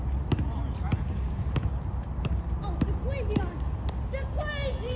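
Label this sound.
ball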